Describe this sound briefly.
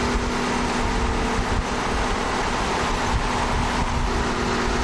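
BMW H2R race car with its 6.0-litre V12 converted to run on hydrogen, first heard faintly and growing louder as it approaches.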